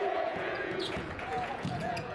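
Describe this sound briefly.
A basketball game in a gym: the ball bouncing on the hardwood court now and then, over steady chatter and shouting from the crowd, in a hall that echoes.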